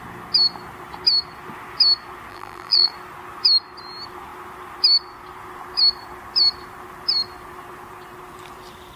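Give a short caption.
Killdeer chick peeping.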